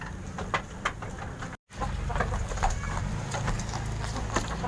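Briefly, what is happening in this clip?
Goats feeding on leafy fodder at a bamboo pen, with scattered clicks and rustles of chewing and pulling at the leaves and bird calls in the background.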